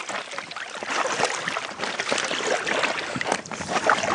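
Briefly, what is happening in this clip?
Paddles splashing and water lapping around an inflatable kayak on choppy open water, with wind on the microphone; the splashes come in uneven bunches.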